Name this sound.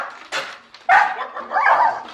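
dog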